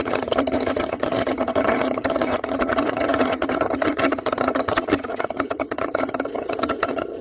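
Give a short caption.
Food simmering and crackling under the lid of a clay pot on the burner: a dense run of fast ticks over a steady hum.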